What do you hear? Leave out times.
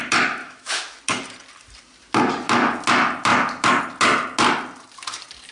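Hammer driving small nails to pin wire mesh lath onto a timber beam in a brick wall.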